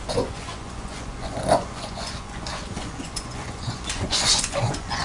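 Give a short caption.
Two dogs, a pug and an older dog, playing: faint snorts and short growls.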